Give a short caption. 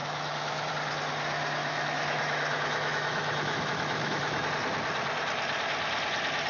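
Detroit Diesel 8V92 two-stroke V8 diesel idling steadily, with an even, unbroken drone. It has been freshly tuned with new stock-size injectors, both banks' injectors synced and the timing set, and the owner says it runs very good at idle.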